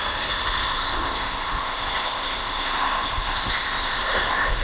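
Fire hose nozzle spraying a steady jet of water into burning machinery: a continuous rushing hiss over a low rumble.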